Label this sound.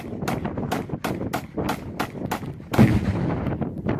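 rifle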